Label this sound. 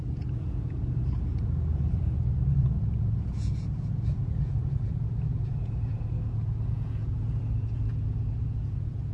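car engine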